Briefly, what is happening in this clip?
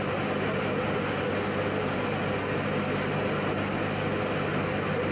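Steady engine drone with an even hiss behind it, holding at one pitch and level throughout.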